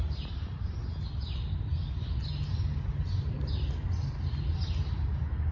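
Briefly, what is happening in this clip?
Small birds chirping over and over in short high notes above a steady low rumble.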